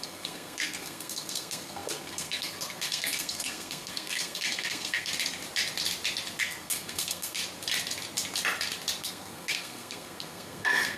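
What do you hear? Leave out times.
Greens crackling as they fry in a steel pan, stirred and scraped with a steel ladle.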